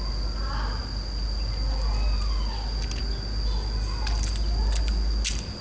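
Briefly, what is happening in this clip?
Outdoor ambience: a steady high-pitched insect drone over a low rumble.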